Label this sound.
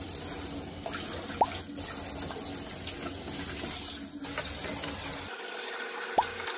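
water tap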